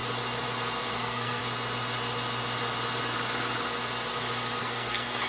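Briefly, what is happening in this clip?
Metal lathe running at speed with its four-jaw chuck spinning, a steady motor and gearing hum with a whine above it, while a cutting tool takes a quick chamfer on the bore edge of a turned pulley.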